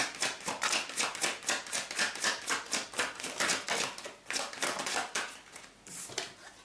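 A tarot deck being shuffled by hand: a quick patter of cards flicking and tapping against each other, about six a second, which tapers off about five seconds in.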